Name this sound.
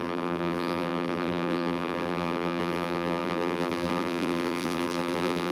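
RC tank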